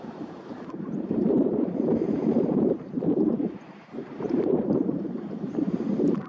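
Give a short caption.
Wind buffeting the microphone in irregular gusts.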